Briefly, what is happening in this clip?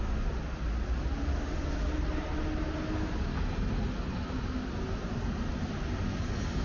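Steady low rumble of vehicle noise, with a faint engine-like hum that wanders slightly in pitch.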